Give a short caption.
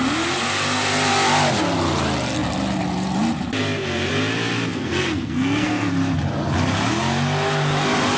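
Mud truck engine revving hard.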